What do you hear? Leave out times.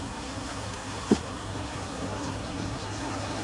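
A small boat's motor humming steadily.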